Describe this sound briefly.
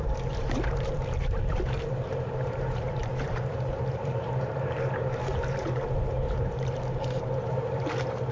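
Towboat diesel engines droning steadily while pushing barges: a low, evenly pulsing hum with steady higher tones above it. A few short ticks and low rumbles come and go.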